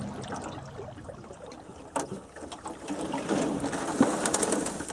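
Water splashing and lapping around a small boat, with a single knock about two seconds in and a louder stretch of splashing near the end.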